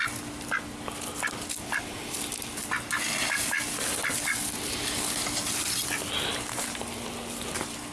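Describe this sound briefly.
Pekin ducks quacking in short runs of calls while foraging, with bursts of rustling noise in between.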